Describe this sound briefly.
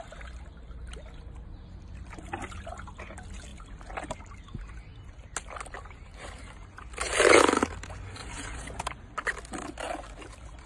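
A hippopotamus chewing a mouthful of cabbage, with wet crunching and mouth sounds. Loud bursts come irregularly.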